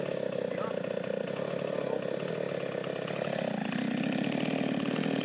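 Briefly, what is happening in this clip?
Two-stroke chainsaw running steadily and cutting into a felled tree trunk.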